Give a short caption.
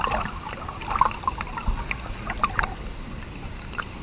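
Water splashing and lapping close up at the surface of a waterfall pool, over a steady rush of falling water.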